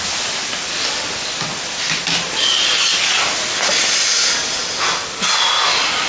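A man's breaths, with a few short, noisy exhales, and bedding rustling as he sits up on a bed.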